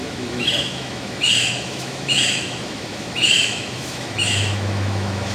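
A bird calling five times: short, high calls spaced about a second apart.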